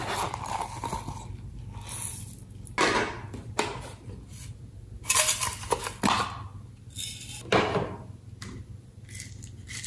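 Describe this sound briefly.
Small plastic and tin containers being handled and opened, their lids and catches clicking and snapping, with scraping and rustling in between.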